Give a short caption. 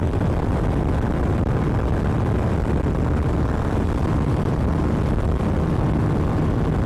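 BMW G 310 RR motorcycle being ridden at speed: a steady rush of wind over the microphone with the single-cylinder engine running underneath.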